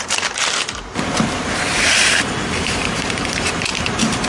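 Sizzling and crackling from an electric grill pan where momos are grilling and instant noodles are cooking in water, with scattered small pops and a short burst of rustling noise about two seconds in.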